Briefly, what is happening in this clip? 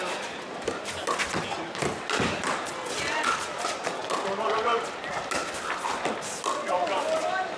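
Pickleball paddles striking the ball in a rally.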